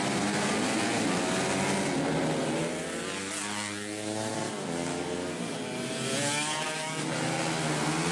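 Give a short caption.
Several racing underbone motorcycles at full throttle, their engine notes climbing and dropping over and over as they accelerate, shift and brake around the circuit, with more than one engine often heard at once.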